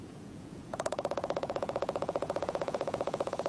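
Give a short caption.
Albatrosses clattering their bills in courtship.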